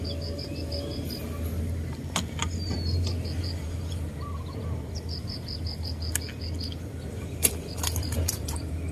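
A high, rapidly pulsed insect trill in two bouts, the first at the start and the second a little past the middle, over a low steady hum, with a few sharp clicks scattered through.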